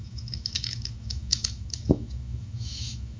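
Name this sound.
LEGO bricks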